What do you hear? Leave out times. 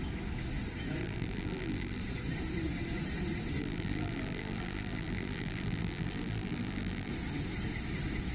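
Steady background din of a busy hall, with indistinct voices mixed in.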